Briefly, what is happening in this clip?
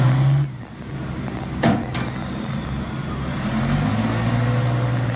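Large mining haul truck's diesel engine running under load as its dump bed is hoisted to tip.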